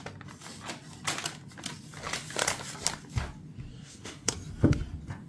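Baking parchment crinkling and rustling in short bursts as it is peeled off rolled pie dough, with a soft low thump about three seconds in and another about four and a half seconds in.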